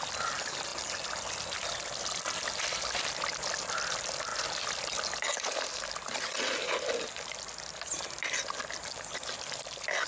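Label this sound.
simmering curry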